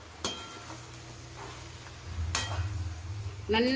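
A metal slotted spoon stirring and scraping thick amla pickle frying in oil in a pan, with two sharp clacks of the spoon against the pan about two seconds apart, over a low steady hum. A short pitched, voice-like sound comes in just before the end.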